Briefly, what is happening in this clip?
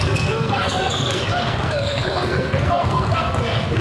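Several basketballs dribbled at once on a hardwood gym floor, a steady overlapping run of bounces, with voices talking in the hall behind.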